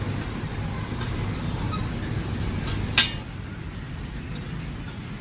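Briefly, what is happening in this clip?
Street traffic running steadily.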